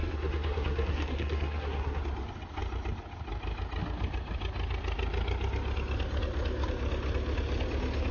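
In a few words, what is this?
tractor engine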